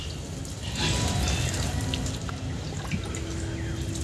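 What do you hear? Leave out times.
Water being scooped by hand from a plastic bucket and sprinkled over seedlings, with light splashing and dripping.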